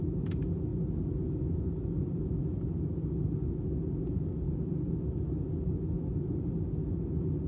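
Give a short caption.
Steady cabin rumble of an Airbus A321-231 airliner in flight, the drone of its engines and the rush of air past the fuselage, heard from a window seat.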